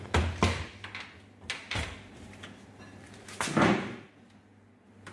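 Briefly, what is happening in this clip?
Under-counter kitchen cabinet doors being swung open and shut, a series of knocks, clicks and brief rustles.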